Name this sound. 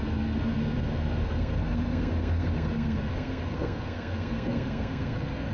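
bus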